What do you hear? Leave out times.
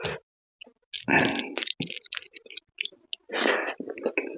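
Eating dal and rice by hand.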